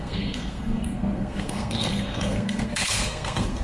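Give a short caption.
Irregular clicks and knocks of plastic fiber optic splice trays and the closure frame being handled, with a few sharper taps among lighter rustling.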